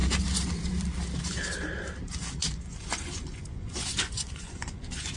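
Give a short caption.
Scraping, scuffing and scattered clicks as 18650 lithium-ion cells are pushed into the tight plastic cell holder of a Bosch 18V battery pack.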